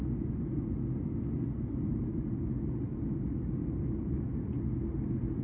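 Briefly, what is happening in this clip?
Steady low rumble of airliner cabin noise, jet engines and rushing airflow heard from inside the passenger cabin.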